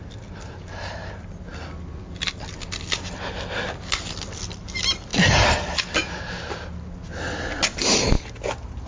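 Large bolt cutters squeezing and biting into the composite strap of a Litelok Gold bike lock: a series of sharp snaps and crunches, louder ones about halfway through and the loudest near the end. The cutters only snap bits off the outer layer; something inside the strap stops them going further.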